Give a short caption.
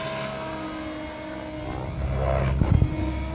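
Gaui X7 electric RC helicopter in flight.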